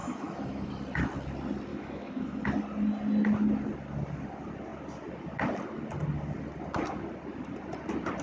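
Computer mouse and keyboard clicks: about five sharp, separate clicks spread out, with a few fainter ticks near the end, over a faint low steady hum.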